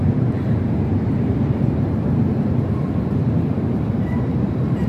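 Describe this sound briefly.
Steady low rumble of city street noise, with no distinct events standing out.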